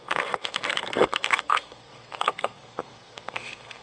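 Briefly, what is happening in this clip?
Camera handling noise: irregular rustles, scrapes and knocks as the camera is shifted about against a fuzzy fleece surface.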